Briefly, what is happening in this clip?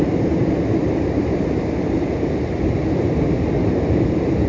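Steady wind buffeting the microphone over the continuous wash of surf breaking on a sandy beach.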